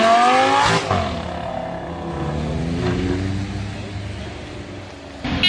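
Audi R8 Spyder accelerating hard away: the engine note climbs steeply, breaks off sharply about half a second in, then climbs again more faintly as the car pulls away into the distance. A short, loud sound cuts in near the end.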